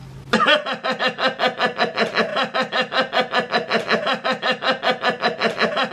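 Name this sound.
laughter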